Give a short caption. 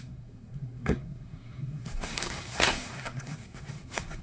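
Trading cards and packs being handled on a table.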